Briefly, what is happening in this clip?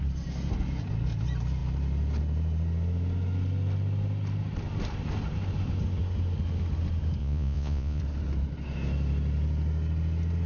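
Nissan 300ZX (Z32) V6 engine, heard from inside the cabin, pulling up through the gears: its pitch climbs, drops at each shift and climbs again, several times over.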